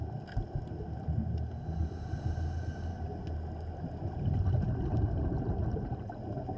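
Underwater sound of a scuba diver's exhaled regulator bubbles: a low rumbling gurgle that swells and eases, loudest about four seconds in, over a faint steady high whine.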